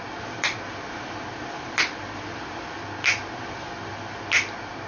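Fingers snapping four times in a slow, even beat, about a second and a quarter apart.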